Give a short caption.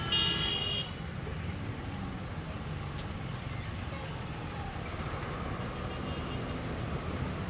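Street traffic.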